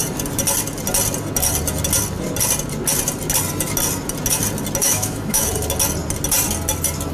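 Wire whisk clinking against a saucepan in quick, even strokes, about three a second, stirring a cream and egg-yolk sauce over low heat as it thickens.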